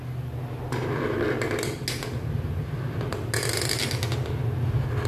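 Black marker pen tip scratching across paper as lines are drawn: a scratchy stroke about a second in and a shorter, louder one about three and a half seconds in, over a low steady hum.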